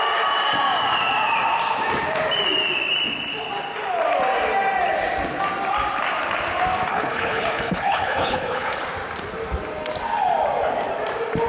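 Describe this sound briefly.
Dodgeball players shouting and calling out in a large gym, with rubber dodgeballs thudding and bouncing on the hardwood floor. The voices swell to their loudest.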